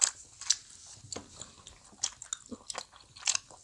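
Close-miked chewing and biting of soft Korean fish cake (eomuk): an uneven string of short mouth clicks and smacks, roughly two a second.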